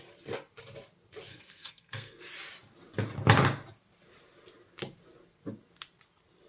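Light taps, clicks and rustles of craft tools and die-cut cardstock pieces being handled on a work surface, with a heavier knock about three and a half seconds in.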